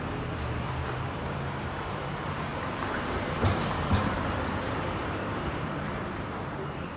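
Street traffic noise, with a vehicle engine running low and steady nearby. Two sharp knocks come half a second apart about three and a half seconds in.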